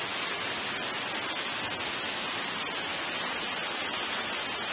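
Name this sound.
floodwater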